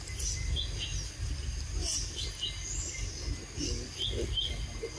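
Outdoor ambience: a steady low rumble with scattered short, high chirps from small birds or insects.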